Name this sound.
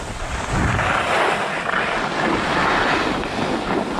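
skis on snow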